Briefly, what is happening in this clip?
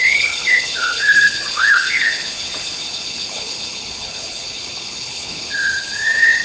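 White-rumped shama singing short, clear whistled phrases in five bursts, over a steady high-pitched hiss.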